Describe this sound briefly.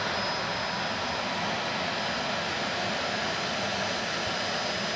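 Bombardier Challenger business jet's two rear-mounted turbofans running at taxi power: a steady jet whine and rush with several tones.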